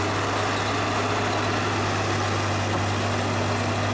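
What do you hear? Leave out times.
Heavy earthmoving machine's diesel engine running under load.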